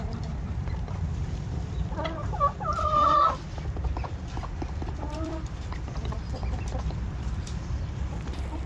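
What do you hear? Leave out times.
Chickens clucking softly in a coop.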